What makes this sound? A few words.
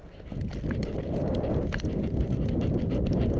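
shotgun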